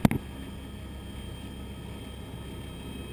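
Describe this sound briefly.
Helicopter engine and rotor heard from inside the cabin.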